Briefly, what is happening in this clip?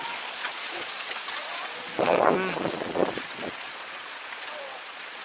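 Storm wind and the first rain of a summer thunderstorm, a steady rushing hiss that swells in gusts.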